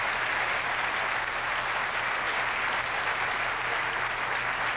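Theatre audience applauding steadily, dense clapping from a large crowd.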